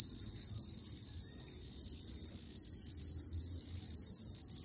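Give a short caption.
Crickets trilling at night.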